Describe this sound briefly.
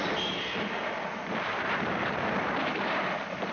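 Battle noise on an old newsreel soundtrack.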